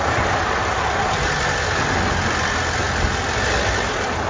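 Honda Civic's four-cylinder engine idling steadily, freshly filled with oil and an RVS G4 treatment after some 4,000 miles run without oil, which the owner thinks has left some of the bearings giving out.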